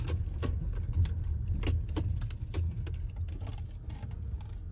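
Low rumble of a car driving slowly, heard inside the cabin, with irregular light clicks and clinks a few times a second.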